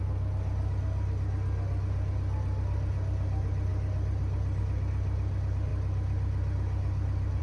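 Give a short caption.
A narrowboat's inboard diesel engine running steadily as the boat cruises, a low, even engine note that holds unchanged throughout.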